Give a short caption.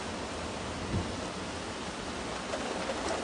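Steady rain of a thunderstorm.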